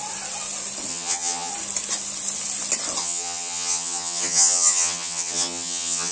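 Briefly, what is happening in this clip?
Chopped capsicum and onions sizzling steadily in butter and oil in a kadai, with a metal spatula scraping and stirring them against the pan.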